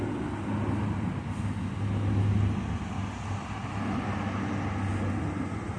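Steady low rumble of motor traffic, with a continuous engine-like hum.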